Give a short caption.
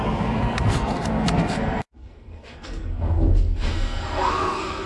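Wind rumbling on the microphone of a camera on a moving bicycle, with road traffic, while riding across a bridge.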